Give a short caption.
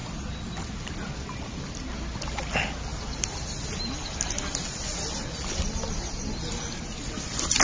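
Pond water splashing and sloshing as a carp is drawn into a landing net and the net is lifted out, water dripping off the mesh.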